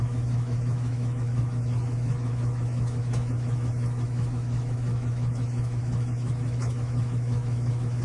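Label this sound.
washing machine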